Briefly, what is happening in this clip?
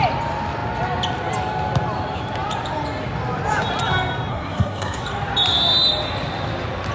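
Volleyball match in a large echoing hall: players and spectators talking and calling out.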